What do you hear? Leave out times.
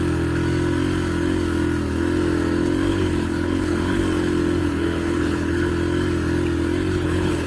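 Dirt bike engine running steadily as the bike is ridden along a dirt trail.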